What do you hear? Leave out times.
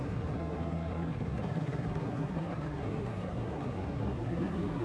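Motorcycle engine running at road speed, with wind noise on the microphone.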